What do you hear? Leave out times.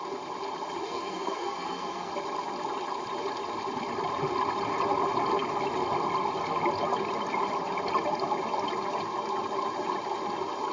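Underwater ambience from scuba divers: a steady bubbling rush of exhaled regulator bubbles, heard through the water, swelling a little now and then.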